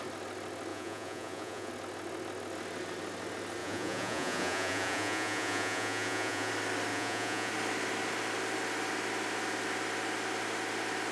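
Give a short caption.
2000 Audi A6's 2.8-litre V6 engine idling.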